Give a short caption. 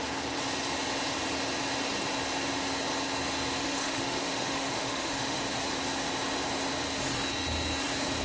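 Fadal CNC vertical machining centre cutting a metal handle blank under flood coolant: a steady hiss of coolant spraying over the cut with a constant machine tone underneath.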